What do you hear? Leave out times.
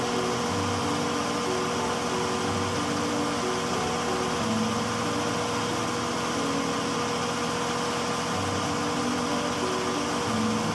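Large generator set's engine running steadily with a constant hum.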